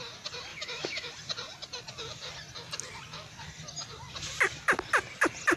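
Francolin (teetar) calling: a quick run of about six loud, sharply falling notes near the end, after a few seconds of faint, scattered sound.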